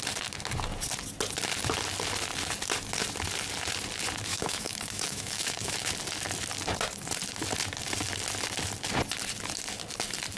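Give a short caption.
Blocks of magnesium-carbonate gym chalk crushed and crumbled in the fingers over loose chalk powder: a continuous dry crunching and crackling, dense with sharp little snaps as the blocks break.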